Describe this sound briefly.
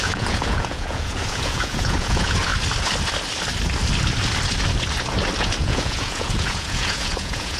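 Wind buffeting the microphone of a moving ride camera: a steady rough rumble with scattered knocks and rattles.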